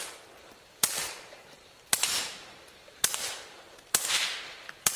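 A suppressed Walther P22 .22 LR pistol fired six times at a steady pace of about one shot a second. Each shot is a sharp crack followed by a short fading echo.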